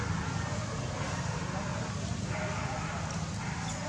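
Outdoor background of faint, indistinct voices over a steady low rumble.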